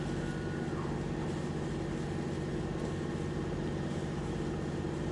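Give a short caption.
Yacht's inboard diesel engine running steadily under way, a constant low drone.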